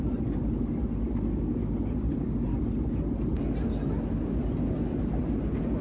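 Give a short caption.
Steady low cabin noise of an Airbus A330-300 airliner in flight: engine and airflow noise heard from inside the passenger cabin.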